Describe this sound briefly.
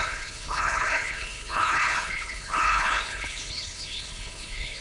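A crow cawing.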